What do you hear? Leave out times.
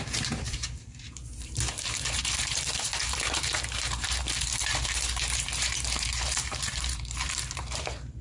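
Sticky, freshly mixed glue slime being stirred and pulled with a plastic stick in a plastic bowl: dense, irregular crackling and clicking as it stretches and pops.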